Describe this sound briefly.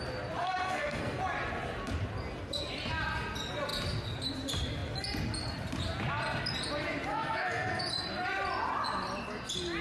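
Basketball game sound in a large echoing gym: a ball bouncing on the hardwood, and players' and spectators' voices calling out indistinctly throughout.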